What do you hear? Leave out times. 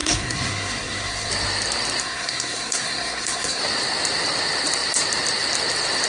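Crickets chirping in a steady high trill, with a dozen or so irregular sharp clicks scattered through it.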